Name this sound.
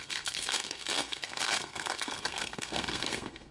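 foil wrapper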